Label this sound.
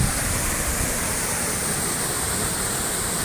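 waterfall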